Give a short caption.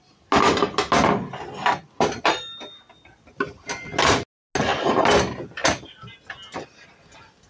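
Kitchen handling noises: several irregular knocks and rustles, such as a plastic tub and utensils moved about on a wooden cutting board, with quiet gaps between them.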